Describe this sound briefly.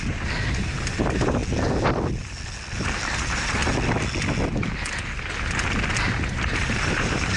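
Wind buffeting the microphone of a rider's camera on a mountain bike moving at speed: a loud, rough rush that is heaviest in the low end and rises and falls, with a few brief knocks.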